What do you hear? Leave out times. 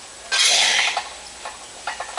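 Sharp, hissing exhalations from a lifter straining through a heavy high-rep barbell squat set.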